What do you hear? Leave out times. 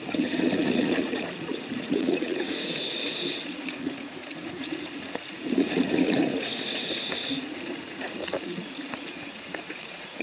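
Scuba regulator breathing underwater.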